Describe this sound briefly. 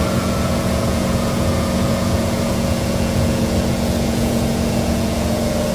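Interior running noise of a Kawasaki Kinki Sharyo C151 train as it pulls into the station.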